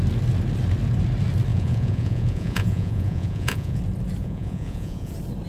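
Steady low rumble of a car driving slowly on a wet road, heard from inside the cabin, with two light clicks about a second apart in the middle. The rumble eases slightly toward the end.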